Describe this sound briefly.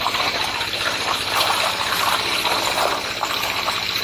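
Shallow muddy water splashing and churning as a fishing net is dragged through a pond, with fish thrashing in the water near the net.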